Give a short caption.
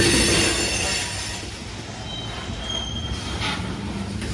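Coal train's rapid-discharge coal cars rolling past close by: a steady rumble of steel wheels on rail with occasional clacks.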